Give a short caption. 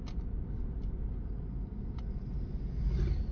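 A car driving on a road: a steady low rumble of tyres and engine.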